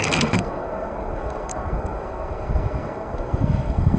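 Handling noise from a hand on the camera as it starts recording: loud crackling knocks for about half a second, then a steady low rumble with a few faint ticks.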